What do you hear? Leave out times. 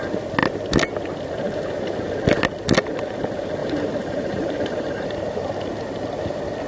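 Underwater ambience picked up through a camera's waterproof housing: a steady low hiss.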